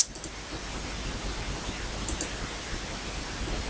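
A single sharp computer mouse click about a third of half a second in, then a low background hum with a couple of faint ticks.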